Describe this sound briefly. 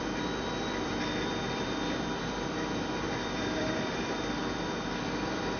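CNC machining centre running with coolant spraying onto the workpiece during deep-hole drilling in stainless steel: a steady hiss and hum with faint, even whining tones.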